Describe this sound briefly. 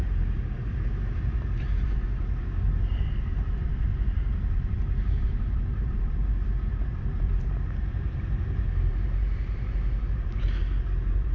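Steady low rumble of a car's engine and road noise heard from inside the cabin.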